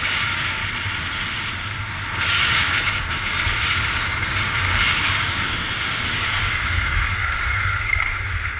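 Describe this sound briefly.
Steady hissing scrape of skis or a board sliding fast over groomed snow, mixed with wind rumbling on the camera's microphone. The level swells and eases with the turns.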